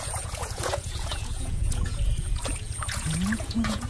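Pond water splashing and trickling as a person wades and lifts plastic bottles out of the water, in short irregular splashes over a steady low rumble.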